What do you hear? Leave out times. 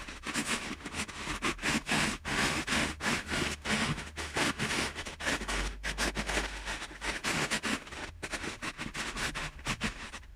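Loose Lego bricks clattering as a hand rakes and stirs through them in a plastic storage tub: long runs of dense, rapid clicking, with a few brief pauses.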